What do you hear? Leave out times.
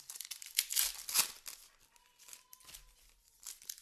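Trading card packs being torn open by hand and their wrappers crinkled.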